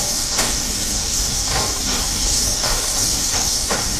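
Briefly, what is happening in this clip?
Food sizzling steadily in hot oil in a pot, with scattered light clicks and taps of a utensil stirring.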